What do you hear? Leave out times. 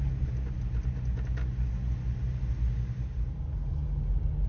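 Motor vehicle running and driving: a steady low engine hum and road rumble.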